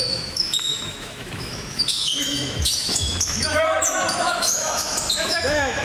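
Basketball bouncing on a hardwood gym floor: a few dull thumps from about halfway through and again near the end, with the echo of a large gym hall.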